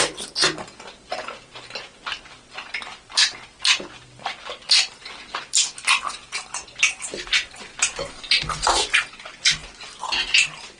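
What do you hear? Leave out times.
Close-miked chewing of a mouthful of Korean sweet-and-sour pork (tangsuyuk) in its sauce.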